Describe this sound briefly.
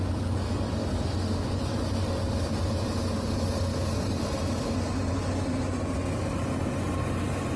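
Hyundai 220-series crawler excavator's diesel engine running steadily under work, heard close up.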